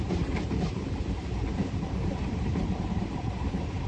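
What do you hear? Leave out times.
Passenger train running along the line, heard from the last carriage: steady wheel and track rumble with continuous clickety-clack of the wheels over the rails.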